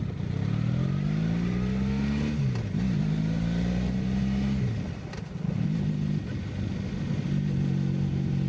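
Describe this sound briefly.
Motorcycle engine pulling away from low revs and accelerating through the gears. Its pitch rises in each gear and falls back at each of several gear changes.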